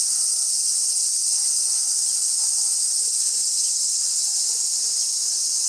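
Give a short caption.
A steady, high-pitched chorus of insects, with faint bird calls now and then.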